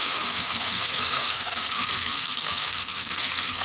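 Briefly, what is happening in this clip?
Chopped tomatoes sizzling in hot oil with browned onions and green chillies in a non-stick pan.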